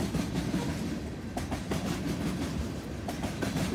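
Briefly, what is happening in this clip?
Freight train's tank cars and covered hoppers rolling past close by: a steady, loud rumble of steel wheels on the rails, with a running clatter of clicks from the wheels.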